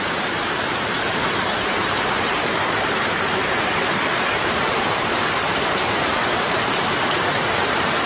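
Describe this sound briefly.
Heavy tropical rain falling steadily, a constant even hiss with no break.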